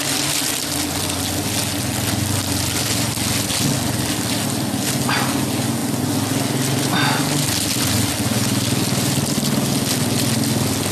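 Honeybees on an exposed wild comb buzzing steadily as the comb is cut with a knife, with a few short scratchy sounds in the middle.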